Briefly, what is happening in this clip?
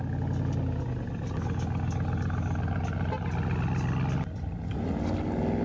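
Porsche Cayenne GTS Coupe's twin-turbo V8 running loud with a deep, steady exhaust drone as the car rolls out.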